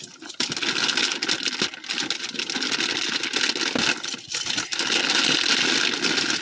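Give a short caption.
Packaging rustling and crinkling as a parcel is unwrapped by hand.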